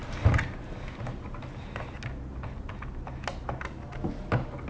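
Corded desk telephone: a knock as the handset is picked up, then a run of faint, irregular clicks as the number is pressed in on its keypad.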